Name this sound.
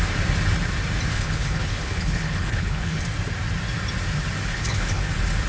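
airflow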